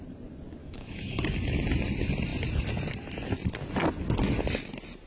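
Inline skate wheels rolling on coarse asphalt: a low rumble, with a hiss coming in about half a second in, and a handful of sharp clicks and knocks around the middle.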